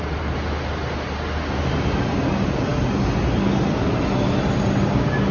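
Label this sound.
subway train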